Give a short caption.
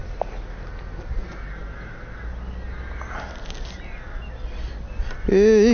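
Low outdoor background.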